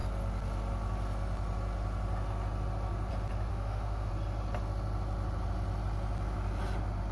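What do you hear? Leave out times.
Hitachi hydraulic excavator's diesel engine running steadily while the bucket works loose soil, with a few sharp clanks.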